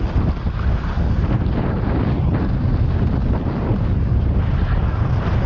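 Heavy wind noise buffeting the microphone of a camera carried by a skier going downhill, with skis scraping over packed snow.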